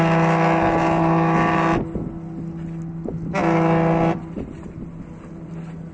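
The ferry Elyros's ship's horn sounding one long, deep blast that stops about one and a half seconds in, then a short blast of under a second a moment later, with a low rumble underneath.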